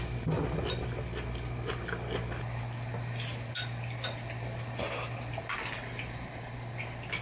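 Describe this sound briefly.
Tableware clinks and knocks: a ladle against a pot and chopsticks tapping a bowl and plate while serving and eating. A handful of separate sharp taps.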